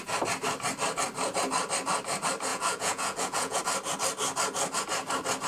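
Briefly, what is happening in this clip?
Flat sanding block rubbed back and forth along the wooden stringers of a model boat hull in quick, even strokes, shaping them to follow the bulkheads.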